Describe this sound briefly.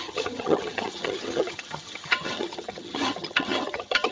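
Chopped onions frying and sizzling in a large aluminium pot, with a spatula stirring and scraping against the metal in irregular strokes.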